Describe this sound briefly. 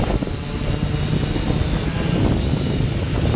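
Xtreem Fly Eye quadcopter's electric motors and propellers whining, heard from the camera on the drone itself. The pitch drifts up and down as the motors speed up and slow down.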